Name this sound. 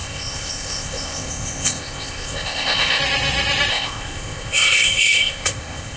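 goat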